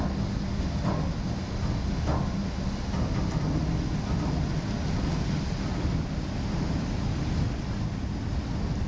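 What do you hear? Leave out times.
Marine diesel engines of a departing cargo ship and its assisting tugboat droning steadily, with a low hum over a wash of machinery and water noise.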